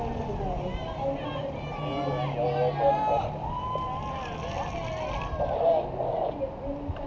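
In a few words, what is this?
voices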